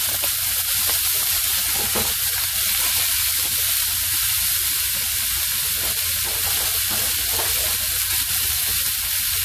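Diced onion, carrots and celery sautéing in a frying pan, a steady sizzling hiss.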